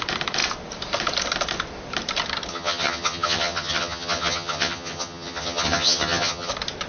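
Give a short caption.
Typing on a computer keyboard: rapid runs of key clicks with short pauses between them.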